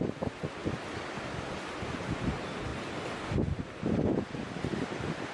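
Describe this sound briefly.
Steady rushing of a shallow river flowing over stones.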